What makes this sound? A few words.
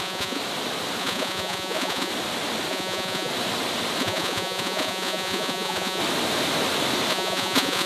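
waterfall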